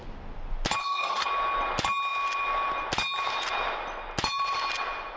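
Suppressed lever-action rifle fired four times in quick succession, about one shot a second, each shot followed by a steel target ringing for about a second.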